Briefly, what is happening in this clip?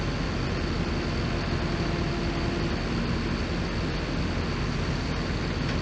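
Heavy equipment engines running steadily under load.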